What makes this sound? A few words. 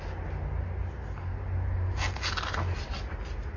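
book pages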